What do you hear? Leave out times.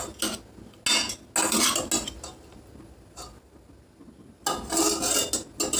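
Pressure cooker venting steam through its weight valve.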